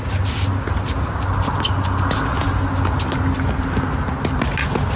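Doubles tennis rally on a hard court: sharp, irregular knocks of racket strikes and ball bounces, with players' footsteps, over a steady low background rumble.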